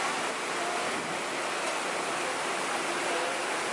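Steady din of a crowded restaurant dining room: many indistinct voices merging with room noise into a dense wash, with no single voice standing out.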